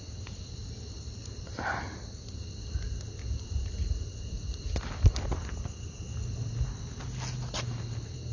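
Night chorus of crickets trilling steadily, with a few sharp clicks and rustles of handling: the last near the end.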